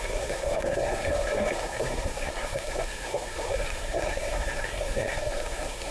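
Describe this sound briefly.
Muffled underwater ambience picked up by a camera in a waterproof housing: water moving and sloshing with a low rumble and a faint steady hum.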